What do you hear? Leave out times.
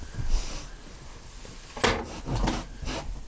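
A puppy moving about and playing on a fabric-covered bed: soft rustling and light taps.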